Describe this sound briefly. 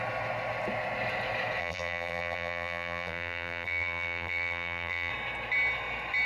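Model diesel switcher sound from a DCC sound system.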